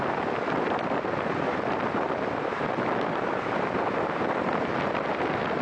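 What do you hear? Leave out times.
Steady rush of wind and road noise at a moving car's open window, with the running noise of the car alongside mixed in; no distinct engine note stands out.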